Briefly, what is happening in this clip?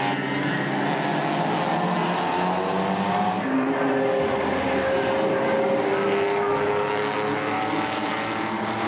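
Several classic race cars' petrol engines running hard on a circuit, passing one after another. The engine notes rise and fall in pitch as the cars accelerate, lift and go by, sometimes two at once.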